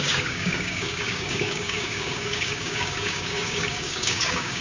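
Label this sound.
water tap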